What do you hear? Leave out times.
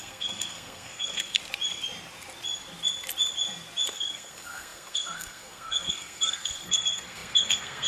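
A small animal chirping.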